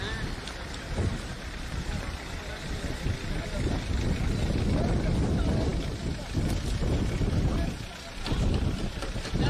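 Wind buffeting the microphone: a loud, gusty low rumble, easing briefly near the end, with faint voices underneath.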